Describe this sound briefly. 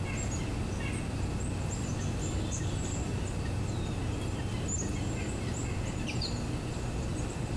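Small birds chirping.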